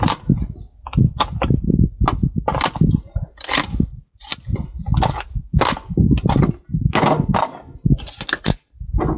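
A string of sharp metallic clicks and clacks from an M4-type CQ-A carbine being worked with a Daniel Defense 32-round magazine: the magazine seated and released and the action clacking, a check of whether the magazine fits and works in the rifle.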